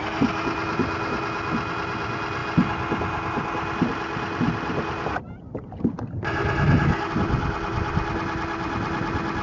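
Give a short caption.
Cordless drill motor running steadily with a whine, driving a Drill Paddle propeller that pushes the kayak, with scattered low knocks.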